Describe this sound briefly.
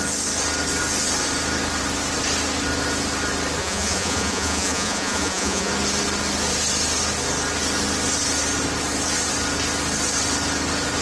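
A carpet-cleaning extraction machine runs with a steady drone. Irregular hissing surges come from the upholstery tool spraying and sucking as the chair seats are cleaned.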